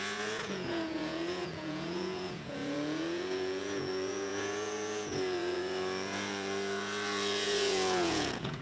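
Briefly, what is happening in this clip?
Supercharged Holden Commodore burnout car's engine held at high revs during a burnout, its pitch wavering with repeated dips and recoveries, over the noise of spinning tyres.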